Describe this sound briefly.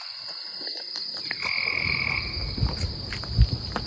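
Frogs calling faintly.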